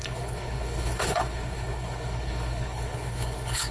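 Soldering iron tip being wiped clean: short scratchy rubs about a second in and again near the end, over a steady low hum.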